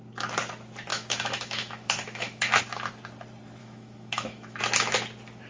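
Plastic snack pouch crinkling and rustling in two bouts of quick crackles as a hand reaches in and pulls out a piece of butterscotch bark.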